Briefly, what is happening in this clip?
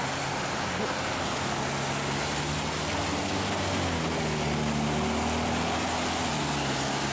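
Road traffic on wet pavement.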